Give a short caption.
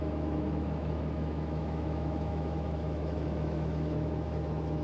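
Kubota B1161 compact tractor's diesel engine running steadily while mowing grass with its rear mower.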